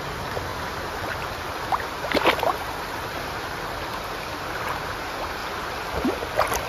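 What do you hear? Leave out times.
Splashing of wading steps through a shallow river over the steady sound of the flowing water.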